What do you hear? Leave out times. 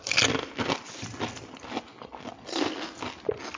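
Crisp panipuri (golgappa) shells filled with spiced water being bitten and chewed, in irregular crunching and crackling close to the microphone.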